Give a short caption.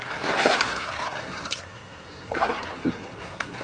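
Splashing and sloshing of shallow water as a person wades and scoops at it by hand to catch fish.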